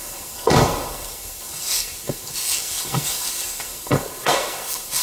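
A few sharp knocks and clicks of plastic interior trim, the door sill plates, being pressed down and snapped into place. The loudest comes just under a second in, with two more close together about four seconds in.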